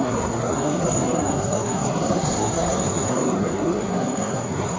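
Airbus A321 airliner taxiing, its jet engines at idle giving a steady rumble with a thin high whine above it.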